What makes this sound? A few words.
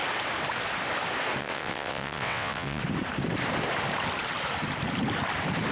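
lake waves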